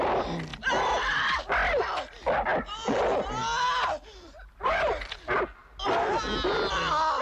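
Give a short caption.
A woman screaming and groaning in pain in a run of separate cries, heard from a film's soundtrack as she is slashed.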